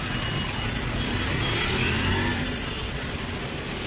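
Street traffic: a motor vehicle's engine running over a steady low rumble of road noise.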